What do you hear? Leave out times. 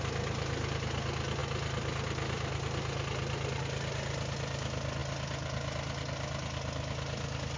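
VST Mitsubishi Shakti mini tractor's small diesel engine running steadily at an even, unchanging engine speed.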